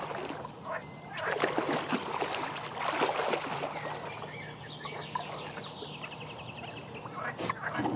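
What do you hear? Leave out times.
Hooked wels catfish thrashing at the surface beside a small boat, splashing in repeated bursts.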